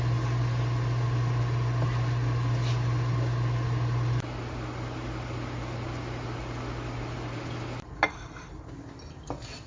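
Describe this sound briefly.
A kitchen appliance motor hums steadily and low, with a fainter higher tone over it and a few light clicks.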